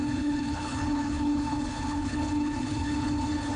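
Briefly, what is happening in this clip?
FPV miniquad's brushless motors and propellers whining steadily at a constant pitch, with wind rushing over the onboard camera's microphone.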